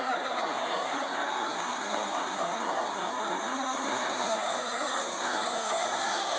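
A field of pure stock race cars running on a short oval track, their engines blending into one steady drone.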